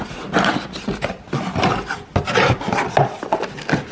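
Cardboard box being opened by hand: flaps and lid scraping and rubbing, with a series of sharp knocks and taps, the loudest about two and a half seconds in.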